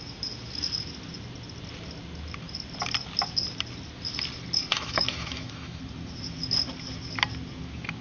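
Cats moving and pawing around, making scattered light taps, scratches and rustles with a few sharper clicks, over a low steady hum.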